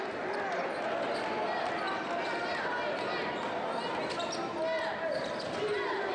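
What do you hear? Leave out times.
Gymnasium crowd din during a high school basketball game: many voices talking and calling out at once, echoing in the hall, with a basketball being dribbled on the hardwood floor.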